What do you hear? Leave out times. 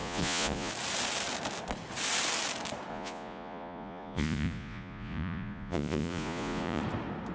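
Aerial fireworks going off: a rapid string of sharp bangs and pops over a steady crackling hiss.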